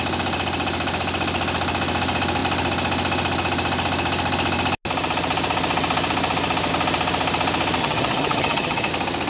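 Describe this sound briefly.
Two-wheel power tiller's single-cylinder diesel engine running steadily under load, belt-driving a rice huller that is milling paddy.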